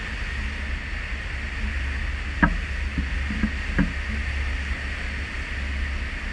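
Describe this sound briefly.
A cruise ship underway at sea, heard from its stern: a steady, gusting low rumble of wind on the microphone and ship noise.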